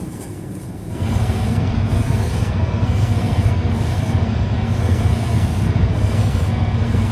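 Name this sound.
airbrush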